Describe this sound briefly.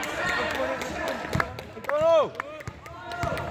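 Basketball game on an indoor hardwood court: the ball bouncing, players' shoes squeaking in short rising-and-falling chirps, and voices calling out.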